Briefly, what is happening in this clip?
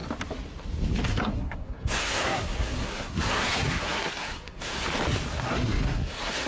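Plastic trash bags rustling and crinkling as gloved hands dig through and shift the bagged waste in a dumpster, with scattered knocks and clicks from items being moved.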